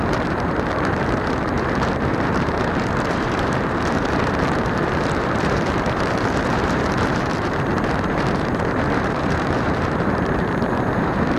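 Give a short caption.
Steady rushing wind noise of airflow over the microphone of a keychain camera riding on an electric RC trainer plane in flight, with no distinct motor tone standing out.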